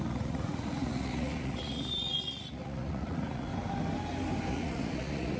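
Motorcycle and road-traffic engines running steadily, a dense low rumble. A brief high-pitched tone sounds about one and a half seconds in.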